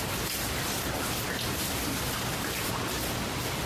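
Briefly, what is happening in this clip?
Hands rubbing and patting liquid aftershave onto the skin of the face and neck: faint rubbing with a few soft pats.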